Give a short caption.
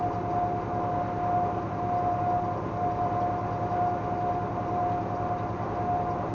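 Steady engine and road noise inside a vehicle cruising on a highway, with a constant high whine running over it.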